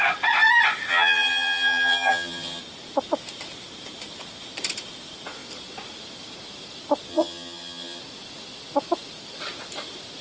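A rooster crows once: a call of about two seconds that ends in a long held note. Later come three pairs of short, low chicken clucks, spread a few seconds apart.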